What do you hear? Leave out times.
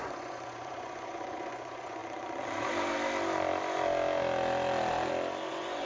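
SKIL 12V brushless cordless jigsaw cutting a curve in a pressure-treated board, running in auto mode.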